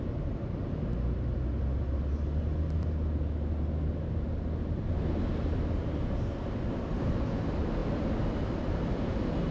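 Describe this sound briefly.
Steady low rumble of a car driving slowly along a city street, engine and tyre noise.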